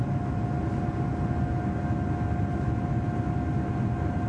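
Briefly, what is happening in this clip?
Boeing 747-400 cabin noise while climbing out after takeoff: a steady deep rush of airflow and engine noise with several steady whining tones on top.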